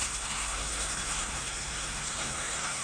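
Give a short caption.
Several battery-powered plastic toy trains running together on plastic track: their small motors and gearboxes whir and the wheels clatter steadily over the rails.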